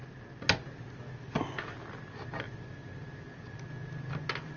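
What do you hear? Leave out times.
Irregular small clicks and knocks from hands working plastic wire connectors loose from the circuit boards inside an inverter welding machine's metal chassis. A faint steady high tone sounds behind them.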